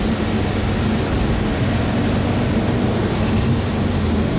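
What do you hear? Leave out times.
Steady engine and wet-tyre road noise inside a Subaru Impreza's cabin, driving in heavy rain.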